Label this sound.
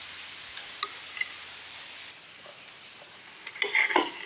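knife cutting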